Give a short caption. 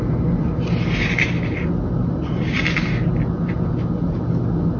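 A few short scrapes and clinks of coffee gear being handled on a stone counter.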